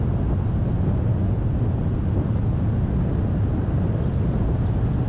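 Steady low rumble of road and engine noise from a car driving, heard from inside the cabin, with a few faint high chirps near the end.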